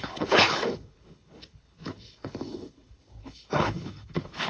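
A cardboard Blu-ray digibook being slid and turned over on a tabletop by hand, making scraping and rubbing sounds in a few bouts. The longest bout comes first and another runs near the end.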